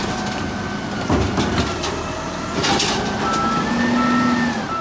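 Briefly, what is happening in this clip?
Automated side-loader garbage truck: its diesel engine runs and changes pitch as the truck creeps up to the curb, with several sharp air-brake hisses.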